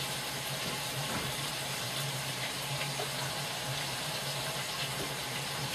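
Ground beef and bacon sizzling steadily as they fry in a pot on the stove.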